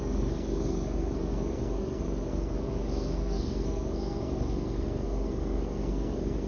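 Steady low electrical hum and hiss from a webcam microphone's room tone. Faint, short, high chirps come through it a few times, about three to four seconds in and again near the end.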